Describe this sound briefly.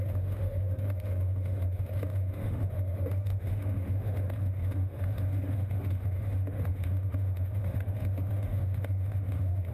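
Steady, loud low rumble of a bicycle rolling over wet pavement, picked up through a seat-post-mounted GoPro Hero 2 in its sealed housing: road vibration and wind buffeting the case.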